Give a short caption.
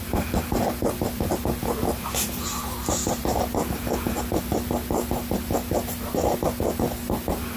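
A pen writing by hand on lined paper: quick, faint scratching strokes.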